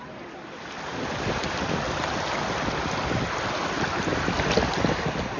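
Shallow water rushing and splashing over travertine, close to the microphone: a steady rushing noise with small splashes that grows louder about a second in.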